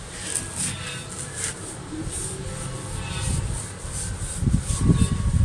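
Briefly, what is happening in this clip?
A paintbrush scrubbing paint onto a rough concrete wall.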